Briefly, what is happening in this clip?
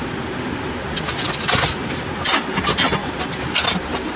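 Scattered light clicks and knocks from tools and boards being handled on a workbench, over a faint steady background hum.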